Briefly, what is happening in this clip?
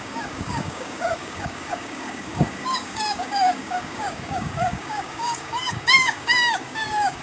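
German Shepherd puppies whimpering and yipping.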